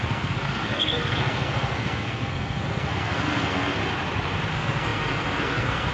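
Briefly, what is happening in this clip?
Road traffic in a jam: vehicle engines running as a steady low hum under continuous road noise.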